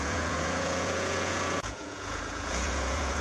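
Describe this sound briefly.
Agrifull 100DT tractor engine working hard under load, pulling a five-shank subsoiler through the ground, with a loud exhaust note.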